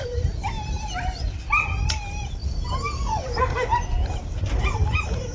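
Dog whining and yipping: repeated high, wavering cries that rise and fall in pitch.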